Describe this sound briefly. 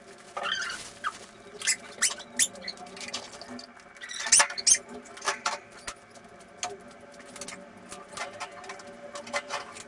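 Scattered clicks, knocks and rustles of plastic as cat cages, a plastic bag and a plastic bottle are handled, with short squeaks.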